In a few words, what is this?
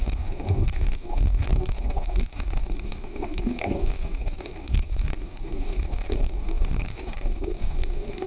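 underwater ambience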